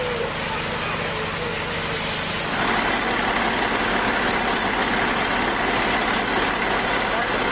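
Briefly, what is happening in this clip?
Fire engine running steadily at a fire scene, its engine and pump making a constant drone, with faint indistinct voices.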